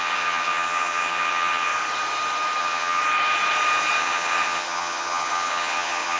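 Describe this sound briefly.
Hand-held hair dryer blowing on freshly applied leather paint to dry it: a steady rush of air with a motor whine.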